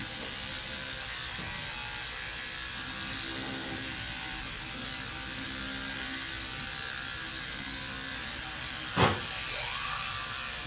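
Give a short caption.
Electric toothbrush buzzing steadily while someone brushes their teeth.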